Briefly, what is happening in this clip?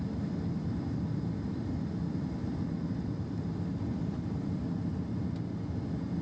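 Boeing 767-300ER jet engines running at climb power shortly after takeoff, heard inside the cabin near the wing as a steady, deep roar that does not change.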